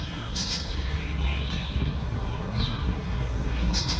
Piazza della Pace, Sassoleone BO, Italy - Sassoleone backyard ambience
Backyard ambience in a rainy day, recorded with a Sony PCM-M10
24 April 2019, 16:00